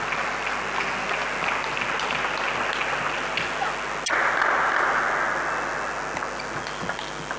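Table tennis rally: a celluloid ball clicking off bats and table at irregular intervals over a steady crowd murmur. About three and a half seconds in, one sharp, loud hit is followed by a burst of crowd applause that fades over a couple of seconds.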